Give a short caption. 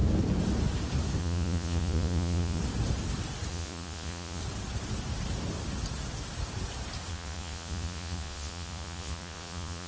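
Rainstorm: steady rain pouring onto a surface with rolling thunder underneath.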